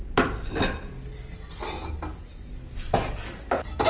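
Unglazed ceramic bowls and plates clinking against each other and the kiln shelf as they are lifted out of an electric kiln: about six sharp, separate clinks with a short ring.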